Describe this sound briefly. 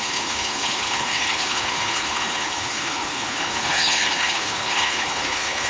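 Sawmill band saw with a new blade cutting lengthwise through a teak log, a steady loud sawing noise.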